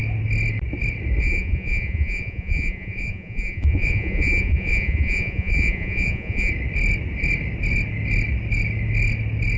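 A cricket chirping steadily, about two and a half chirps a second, over a low background rumble.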